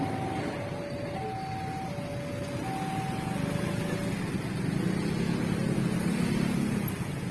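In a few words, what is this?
level crossing alarm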